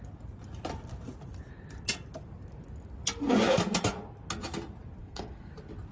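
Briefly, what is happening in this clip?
Metal clanks and clinks from tending a small steel tent wood stove: its door and a metal poker and tongs knock against the stove and a steel tray.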